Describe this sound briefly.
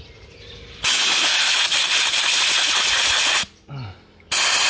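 Aerosol foam cleaner hissing out through its extension straw into the air port of a Bosch idle air control valve, in three bursts.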